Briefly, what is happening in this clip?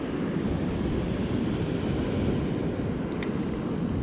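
Wind buffeting the microphone over rough surf breaking on the beach, a steady rumbling rush.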